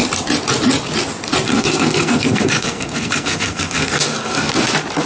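A knife sawing through the thick plastic of a bleach bottle used as a mould, cutting it off a hardened cement vase: a continuous run of quick rasping, scraping strokes.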